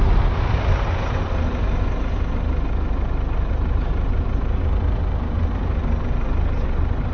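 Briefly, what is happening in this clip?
Road vehicle driving through city streets.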